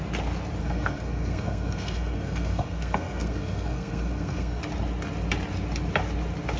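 Wooden spatula stirring whole shell-on prawns in sauce in a nonstick pan: irregular clicks and scrapes as the spatula and shells knock against the pan, over a steady low hum.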